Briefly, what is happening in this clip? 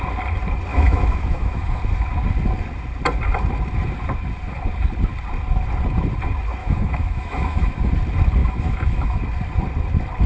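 Wind buffeting the microphone of a deck-mounted camera on a Melges 24 sailboat under sail, with water rushing and splashing along the hull.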